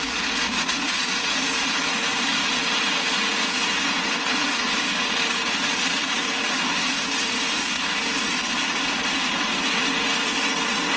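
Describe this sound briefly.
Electric arc welding on steel: after a steady hum.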